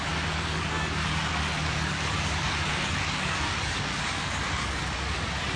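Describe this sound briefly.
Steady loud rush of water, floodwater pouring down a stepped concrete channel mixed with rain and tyres hissing on the wet road, with the hum of passing cars rising and fading now and then.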